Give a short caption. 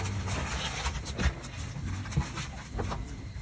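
Dobermann puppies eating chicken wings inside a galvanised metal bin: irregular crunching and clicking of teeth on bone, with bodies scuffling and knocking against the metal.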